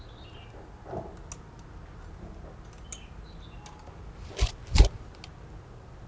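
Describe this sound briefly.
Metal clicks and clinks of a bicycle chain and Shimano Tourney rear derailleur being handled.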